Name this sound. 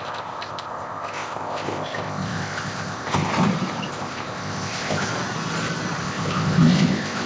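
pickup truck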